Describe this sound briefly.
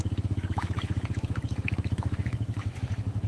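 Hands sloshing and splashing in shallow muddy water, with small trickles and clicks, while fish are groped for in the mud.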